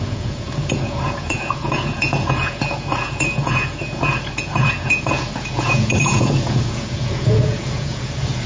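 A metal utensil clinking against a ceramic mug in quick, irregular taps, with a faint ring. The loudest clink comes about six seconds in.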